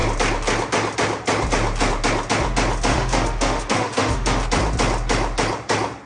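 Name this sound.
pistol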